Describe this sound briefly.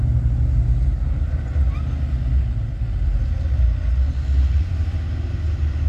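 Diesel engines of small crawler bulldozers and a dump truck working, a steady low rumble that rises and falls.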